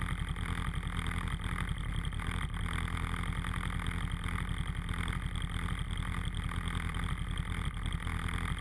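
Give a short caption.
Off-road vehicle's engine idling steadily while the machine stands still.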